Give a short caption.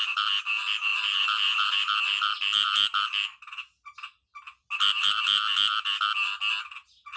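Khiat i-mo frogs calling: long bouts of rapid, pulsed croaking broken by short pauses.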